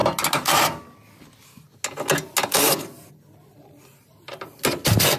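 Cordless power tool spinning off the bolts that hold down a hybrid battery pack, in three short bursts of rapid mechanical clatter about a second each.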